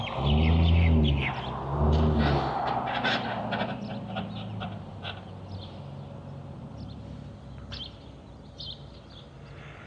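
Small birds chirping repeatedly in short, high calls, mostly in the first few seconds. Two louder, low, drawn-out pitched sounds come about half a second and two seconds in, each rising and then falling in pitch.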